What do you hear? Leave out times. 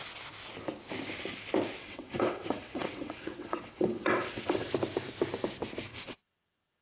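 Paper towel wiping Danish oil over the surface of a wooden ash box: a steady rubbing hiss, broken by half a dozen short knocks as the box and oil can are handled on the wooden bench.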